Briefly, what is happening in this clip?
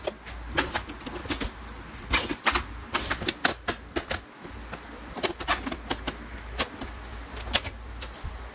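Blue transit tape being peeled off a new plastic inkjet printer, with irregular clicks and rattles as its plastic paper tray and scanner lid are handled and opened.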